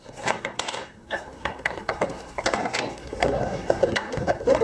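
3D-printed plastic parts clicking and knocking against the tube and the bench as they are fitted together by hand, with a stretch of scraping and rubbing in the second half.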